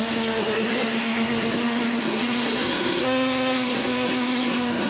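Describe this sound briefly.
Turbocharged diesel engine of a Pro Stock pulling tractor running at full power under load as it drags the weight sled. It gives a loud, steady engine note that wavers only slightly.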